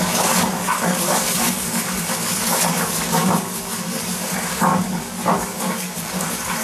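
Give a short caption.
Dried coffee beans poured from a plastic bucket into the hopper of a coffee huller.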